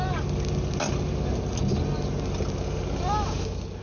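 Car engine running at low speed while parking, a steady low hum, with a sharp click about a second in.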